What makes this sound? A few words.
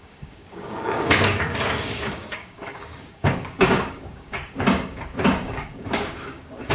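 floor jack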